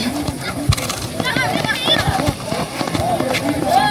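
Players and spectators calling and shouting during a futsal match, with a few sharp knocks of the ball being kicked on the concrete court.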